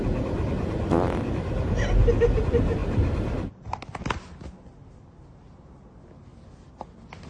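Steady low rumble of a car's cabin for about four seconds, with a couple of short sounds over it; then it cuts to a much quieter room with scattered clicks and taps of cardboard boxes being handled.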